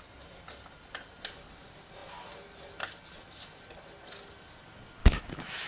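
Scattered light clicks and taps of hands handling things, with one sharp knock about four and a half seconds in followed by a short run of clicks.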